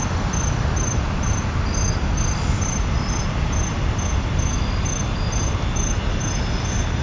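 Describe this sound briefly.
Crickets chirping in an even rhythm over the steady low rumble of a long freight train of hopper and tank cars rolling past.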